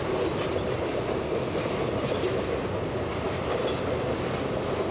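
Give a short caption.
Freight cars of a long mixed freight train rolling past slowly and close by: a steady rumble of steel wheels on rail, with repeated clicking as the wheels pass over the track.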